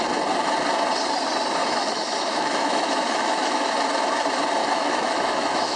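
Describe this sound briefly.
Pence Bull Pup steam tractor running, its steam-shovel swing engine driving an early crossmount gas-tractor transmission.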